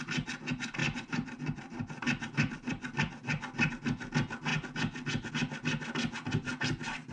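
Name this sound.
scratch art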